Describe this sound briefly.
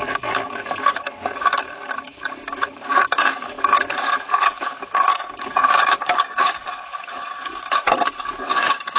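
Underwater audio from a camera rigged on a fishing line while a hooked tope pulls on it.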